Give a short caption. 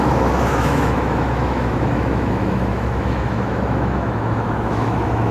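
Cars passing on a wet road, their tyres hissing on the wet asphalt.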